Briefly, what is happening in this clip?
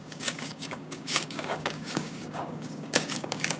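Playing cards being shuffled and laid down on a table: a quiet string of light, irregular snaps and flicks.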